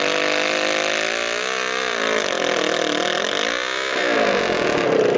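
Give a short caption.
Modified garden tractor engine under full load pulling a weight-transfer sled.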